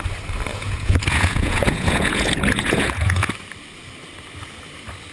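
Rushing canyon water splashing over a body-worn camera as a canyoneer slides down a natural rock water slide. It is loud, with spattering and knocks, for about three and a half seconds, then drops to a steadier, quieter rush of whitewater.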